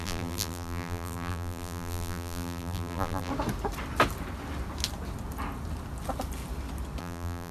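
Domestic hens clucking quietly as they feed, with occasional sharp taps of beaks pecking at oatmeal in a wooden trough.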